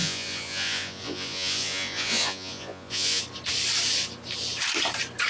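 Playing cards being drawn from a shoe and slid across a felt blackjack table: a series of short, soft swishes, then a few sharp clicks near the end.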